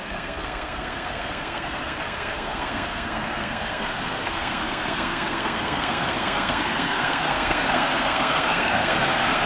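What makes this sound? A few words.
waterfall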